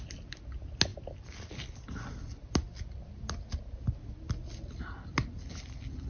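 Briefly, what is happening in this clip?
Sharp small metal clicks and scrapes as a retaining ring is worked into the groove in the head of a Challenger by Proto 1260 3/8-inch drive ratchet, pressing against its spring-loaded pawl mechanism, with nitrile gloves rustling.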